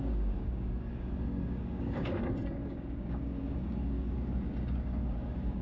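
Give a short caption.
Diesel engine of a Hidromek 14-ton excavator running steadily, heard from inside the operator's cab.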